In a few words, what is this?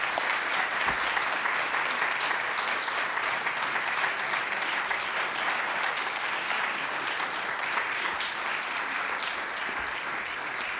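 audience applause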